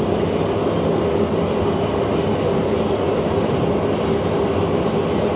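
C-17 Globemaster III running on the ground: a loud, steady jet drone with a constant mid-pitched hum.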